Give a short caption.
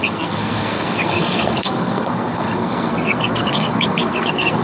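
Young pullets, five to seven weeks old, peeping in quick runs of short high chirps, with a few sharp clicks here and there.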